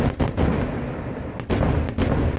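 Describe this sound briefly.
Daytime fireworks barrage.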